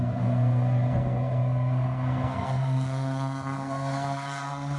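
Rally car engine running at steady revs, its pitch holding nearly level.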